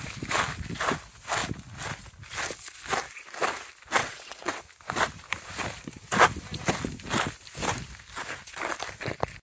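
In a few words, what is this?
footsteps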